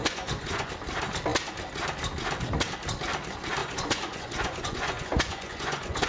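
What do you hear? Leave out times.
Vintage Lister stationary engine running, a fast, steady clatter of clicks and knocks.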